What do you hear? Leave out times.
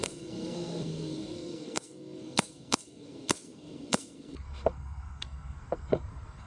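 Ruger 10/22 semi-automatic .22 LR rifle with a Kidd 20-inch fluted stainless barrel firing a group of SK Standard Plus.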